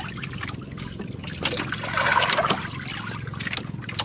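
Water trickling and lapping against the hull of a small outrigger boat, over a steady low hum, with a few light clicks.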